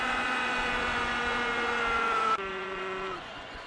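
A sports commentator's long drawn-out goal call ("gooool"), one shouted vowel held on a slowly falling pitch. It cuts off abruptly about two and a half seconds in, and a shorter held call on a lower pitch follows and ends under a second later.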